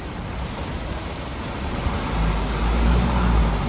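Heavy rain hissing steadily over a flooded road. About two seconds in, the low rumble of a small dump truck grows louder as it approaches through the floodwater.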